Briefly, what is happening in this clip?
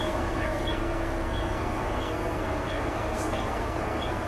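Volvo B7TL double-decker bus's diesel engine running under way, a steady low drone with engine thrash, heard from the upper deck.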